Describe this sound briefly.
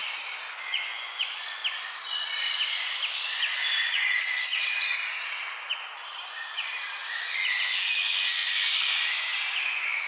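Many songbirds singing and chirping at once, overlapping calls and fast trills, over a steady background hiss.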